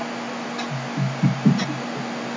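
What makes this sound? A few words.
clock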